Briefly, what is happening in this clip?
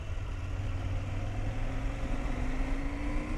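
KTM 790 Adventure's 799 cc LC8c parallel-twin engine pulling under acceleration.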